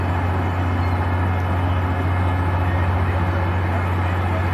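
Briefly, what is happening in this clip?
Fireboat William Lyon Mackenzie's engines running with a steady low drone, over an even rushing noise as it turns close by.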